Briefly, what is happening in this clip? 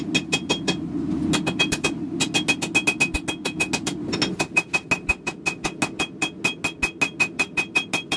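A hand hammer forging a red-hot ball-bearing damascus katana blade on an anvil: fast, even runs of hammer blows with the anvil ringing high between them, broken by short pauses. A steady low roar runs underneath.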